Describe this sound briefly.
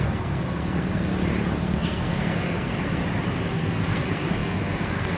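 Road traffic going past: a steady low rumble of car engines and tyres.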